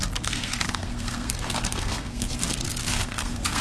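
Thin Bible pages being leafed through, a continuous soft crinkling and rustling of paper.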